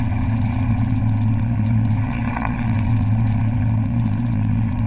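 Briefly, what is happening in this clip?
Personal watercraft engine running steadily at speed across open water, with water rushing along the hull.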